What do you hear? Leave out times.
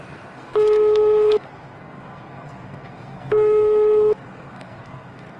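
Telephone ringback tone heard through a mobile phone while a call rings out.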